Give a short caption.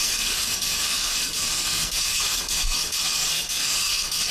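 Tuba TR300 HVLP spray gun with a 1.4 tip, hissing steadily as compressed air atomizes paint in long passes over a bumper cover. The hiss stops and restarts as the trigger is released.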